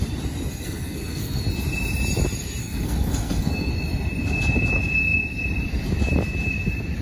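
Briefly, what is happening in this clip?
Freight train boxcars rolling past with a steady low rumble of wheels on rail. A thin, high wheel squeal comes and goes several times, and there are a couple of short clunks.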